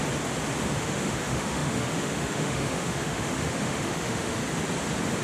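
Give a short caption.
River rapids rushing over rocks: a steady, unbroken roar of white water.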